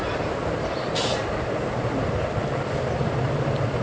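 Steady low background rumble, with a short hiss about a second in and a low hum that grows stronger near the end.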